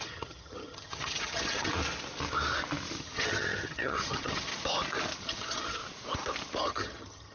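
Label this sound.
whispering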